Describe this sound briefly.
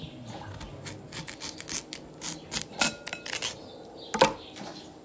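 Large kitchen knife cutting through a raw sweet potato on a tabletop: irregular crunching cuts and sharp knocks of the blade on the table.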